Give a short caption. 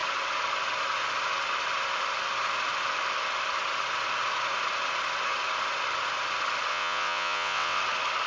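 Motor-driven Nipkow disc spinning at high speed, a steady whir with a faint hum.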